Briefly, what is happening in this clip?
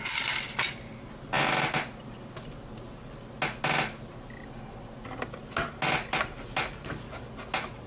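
Irregular small metal clicks and clinks.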